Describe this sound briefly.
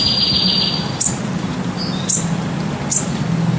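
Small songbirds chirping.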